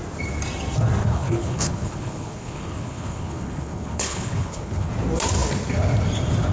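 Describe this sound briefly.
Badminton play on a wooden court: a string of sharp, irregularly spaced racket hits on the shuttlecock, mixed with heavy footfalls and thuds on the wooden floor.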